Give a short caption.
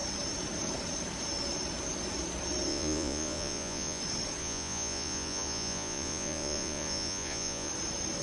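Crickets chirping steadily and faintly, a continuous high-pitched trill, over a low background hiss.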